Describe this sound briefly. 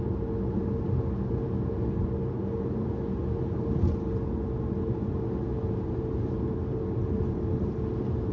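Steady road noise inside a car's cabin while driving at highway speed: a constant low rumble of tyres and engine with a steady hum.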